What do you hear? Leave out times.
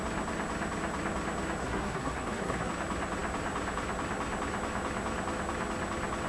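Front-loading washing machine running with its drum turning.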